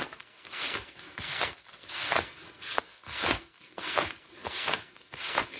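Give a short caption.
Gloved hands rubbing and scratching over a knit top and hair.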